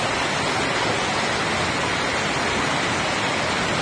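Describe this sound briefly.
Heavy rain and floodwater rushing through a street, a steady, dense noise with no let-up.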